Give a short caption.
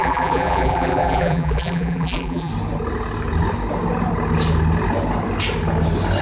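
Sonalika 750 DI tractor's diesel engine running hard under heavy load, its note rising and falling as it strains to pull a loaded log trolley stuck in mud. Sharp clicks come now and then.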